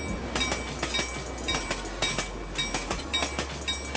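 Miniature amusement-park train running along its track: wheels clicking and clacking over the rails a few times a second over a steady low rumble.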